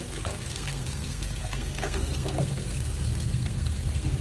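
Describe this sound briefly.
Chicken pieces in spiced oil sizzling in a frying pan while a metal spoon stirs them, with a few light scrapes and clicks.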